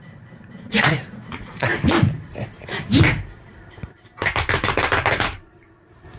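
A chihuahua puppy playing on a blanket-covered bed while a hand pats and swipes at it: scattered thumps and rustles of the bedding, then a quick patter of taps lasting about a second past the middle.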